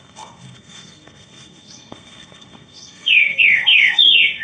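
A bird chirping: about three seconds in, a quick run of five short, high chirps, each falling in pitch. A light knock comes near the end.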